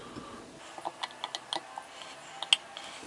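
Light clicks and taps of metal parts as the finned cylinder head of a small air compressor is fitted back onto its cylinder by hand, a quick string of them with one sharper click near two and a half seconds in.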